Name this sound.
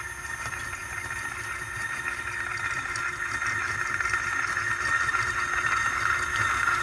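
small motor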